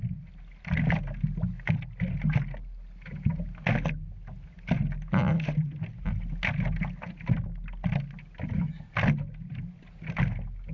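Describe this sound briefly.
Seawater splashing and sloshing close against the nose of a surfboard as a surfer paddles with alternating arm strokes.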